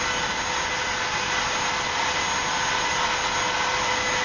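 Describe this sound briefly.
The router spindle of a BobsCNC E3 desktop CNC runs at high speed with a steady high-pitched whine while its V-bit carves star shapes into wood. The pitch sags slightly a few times as the bit bites in.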